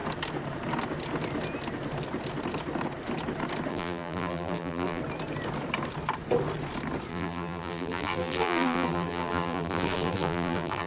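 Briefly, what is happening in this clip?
Cabin noise of a Peugeot 306 rolling under tow with its engine dead after the cam belt broke.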